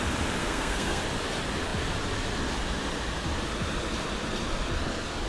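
Grand River South East waterfall rushing: a steady, even noise.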